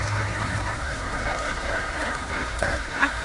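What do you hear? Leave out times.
A flock of domestic ducks and geese calling in the distance: many faint, overlapping honks and quacks keep up a continuous chatter over a low, steady hum.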